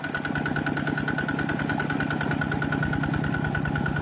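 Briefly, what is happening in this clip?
Single-cylinder diesel engine of a two-wheel walking tractor running under load, a rapid, even chugging beat as it pulls a loaded trailer through mud.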